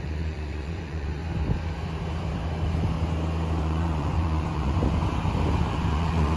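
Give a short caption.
The engine driving a Foley Belsaw circular sawmill runs steadily at constant speed, with no log being cut.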